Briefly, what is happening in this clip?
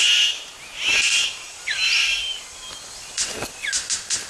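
Male superb bird-of-paradise giving several harsh calls with short upward glides.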